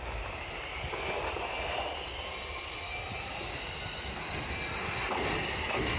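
An approaching train: a faint rising hiss of the rails with thin high singing tones. Near the end come two sharp clacks about half a second apart as its wheels cross a rail joint.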